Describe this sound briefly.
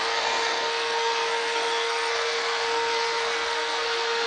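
Electric polishing machine working a bronze sculpture, its motor running steadily with a constant hum over a loud rubbing hiss.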